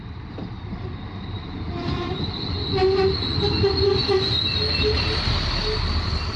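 Regional passenger train pulling into a station and running past the platform, with a high, steady wheel and brake squeal as it slows. The train gets much louder about one and a half seconds in as the front passes.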